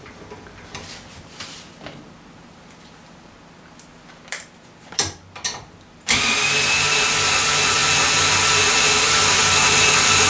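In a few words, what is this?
cordless screwdriver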